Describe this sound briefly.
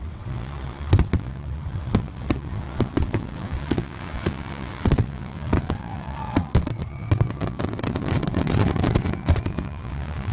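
Aerial fireworks shells bursting.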